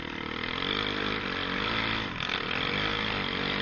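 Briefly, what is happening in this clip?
Kawasaki KFX400 sport quad's single-cylinder four-stroke engine being ridden hard, its pitch rising and falling again and again as the throttle is worked, with wind rushing over the helmet-mounted microphone.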